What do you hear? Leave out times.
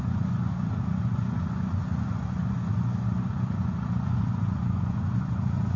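Tractor engine running at a steady speed while driving a front-mounted snow blower, an even, unchanging low drone.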